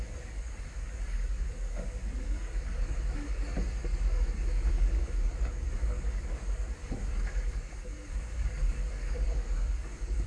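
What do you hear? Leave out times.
Wind buffeting the microphone of a small sailboat under sail in a fresh breeze, a steady low rumble over the rush of water along the hull.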